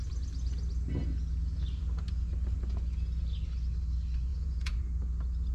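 Outdoor background noise: a steady low hum with faint bird chirps over it and a couple of soft clicks.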